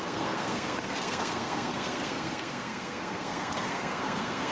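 Steady murmur of a large stadium crowd on a tennis court between points, with one faint tap about a second in.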